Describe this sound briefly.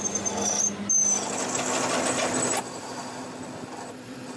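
Metal lathe running with a steady hum.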